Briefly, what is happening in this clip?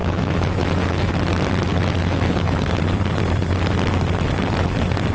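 Steady running of the motor-driven propeller on the aircraft carrying the camera.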